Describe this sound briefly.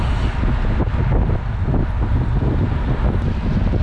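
Steady wind rumble on the microphone of a camera on a moving road bicycle.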